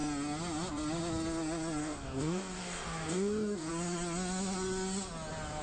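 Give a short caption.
Motocross dirt bike engine revving hard as it is ridden, its pitch climbing and dropping again and again with throttle and gear changes.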